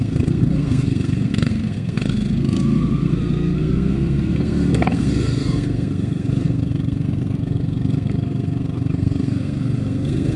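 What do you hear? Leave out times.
Engine of a modified riding lawn mower running hard, its speed rising and falling over and over as the throttle is worked.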